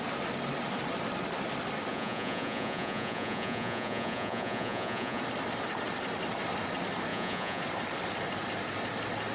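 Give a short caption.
Car engines idling and moving slowly in the street over a steady wash of outdoor noise.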